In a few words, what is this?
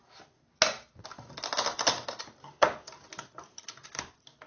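support removal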